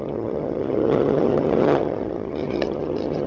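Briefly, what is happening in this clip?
Ocean surf washing in around the camera on a sandy beach.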